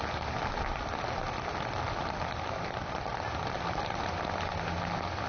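A steady wash of outdoor noise dotted with many small, irregular clicks and crackles.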